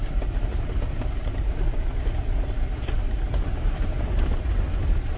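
Jeep driving slowly over a rough dirt and gravel trail, heard from inside the cab: a steady low rumble of engine and tyres, with faint scattered clicks from stones.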